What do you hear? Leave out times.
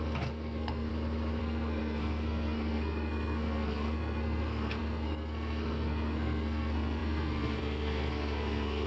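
Komatsu crawler excavator's diesel engine running loud and steady under load as the machine tracks along.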